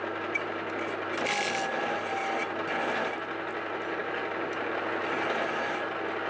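Metal lathe running while a hand-ground parting tool cuts into a large rotating metal workpiece: a steady motor hum under a continuous rough scraping of the cut, with short brighter scrapes now and then.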